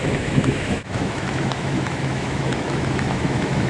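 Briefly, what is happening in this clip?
Steady rain falling with running water, heard across several short clips.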